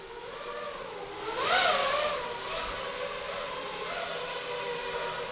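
Racing quadcopter's brushless motors (Cobra 2204 2300kv spinning 5-inch three-blade props) whining at a steady pitch. About one and a half seconds in, a throttle burst makes them louder and their pitch rises and falls, before they settle back to a steady whine.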